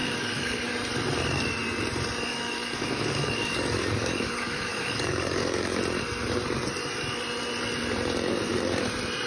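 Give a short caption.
Handheld electric mixer running steadily, its beaters churning through crumbly peanut butter cookie dough in a stainless steel bowl, the sound swelling and easing as the beaters move through the dough.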